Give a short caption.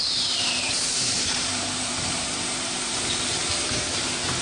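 A cosmetic bottle filling and capping line running, with a steady motor hum, hiss and light clicks.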